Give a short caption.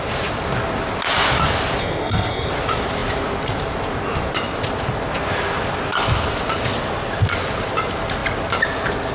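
Badminton rally.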